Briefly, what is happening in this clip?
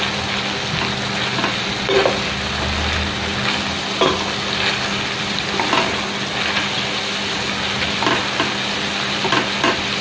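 Wooden spatula stirring chicken and alugbati (Malabar spinach) in a stainless steel pot over steady sizzling, with frequent short scrapes and knocks of the spatula against the pot.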